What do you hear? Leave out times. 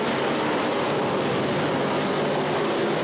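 Several dirt late model race cars running at speed on a dirt oval. Their V8 engines make a loud, continuous din, and the pitches waver up and down as the cars go around.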